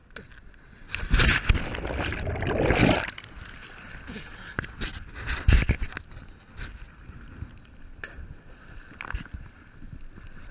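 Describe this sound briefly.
Choppy sea water splashing and sloshing around a camera at the water's surface, in loud irregular surges.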